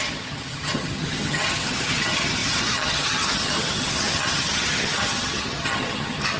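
Steady outdoor hiss with sharp knocks and clanks of construction work in the stadium, about one a second, as stadium seats are fixed in place.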